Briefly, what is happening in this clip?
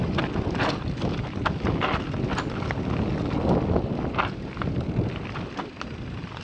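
Mountain bike descending a dirt trail at speed: tyres rolling over dirt and loose stones, and the bike rattling with many quick clicks. Wind buffets the microphone throughout.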